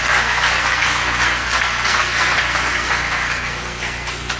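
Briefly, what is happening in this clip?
Audience applause, many small claps that thin out and slowly fade.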